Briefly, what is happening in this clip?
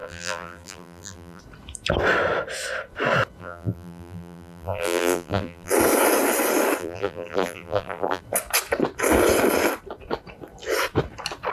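Close-up eating sounds of instant ramen noodles.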